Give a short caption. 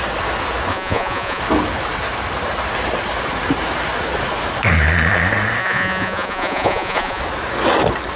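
Steady rushing of water from a small rock-garden waterfall, an even hiss.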